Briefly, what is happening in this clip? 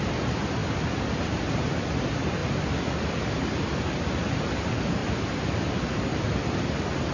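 Granite Falls rushing steadily: white water cascading over broad granite slabs.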